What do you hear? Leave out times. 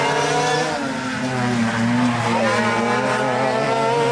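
Two racing go-kart engines, a dual-reed two-stroke and a Wankel rotary, running hard together as the karts lap a dirt oval.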